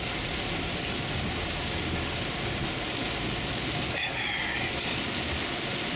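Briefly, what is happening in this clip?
Heavy rain drumming on a 2010 Toyota Camry's roof and windshield, heard from inside the cabin as a steady hiss.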